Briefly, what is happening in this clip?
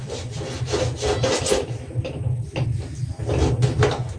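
Kitchen surface being wiped down by hand, in quick repeated back-and-forth rubbing strokes close to the microphone.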